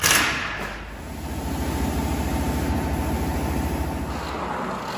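Pneumatic impact wrench tightening a car wheel's lug nuts: it starts abruptly with a sharp burst, then runs as a rapid, steady hammering rattle for about four and a half seconds before stopping near the end.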